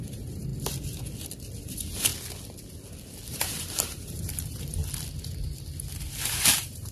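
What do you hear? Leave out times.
Leafy greenbrier vines rustling and crinkling as young shoots are snapped off by hand, with a handful of sharp snaps scattered through.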